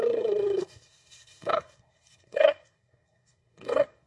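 An 8-week-old baby cooing: one long coo falling slightly in pitch, then three short coos about a second apart.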